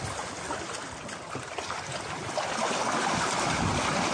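Small sea waves lapping and washing against shore rocks, with wind buffeting the microphone; the wash grows a little louder near the end.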